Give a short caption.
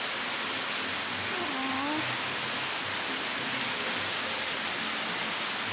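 A loud, steady rushing hiss that stays level throughout, with faint voices briefly in the background.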